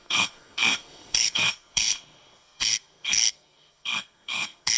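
Corncrake calling: a run of about eleven short, dry, rasping calls, roughly two a second, that stops just before the end.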